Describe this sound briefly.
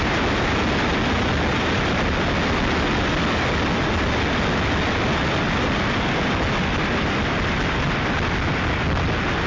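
Skeeter bass boat running across the lake, with loud, steady wind noise on the microphone and the outboard engine's drone underneath.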